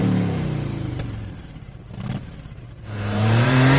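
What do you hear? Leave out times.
Triumph Tiger 660's three-cylinder engine on its standard exhaust.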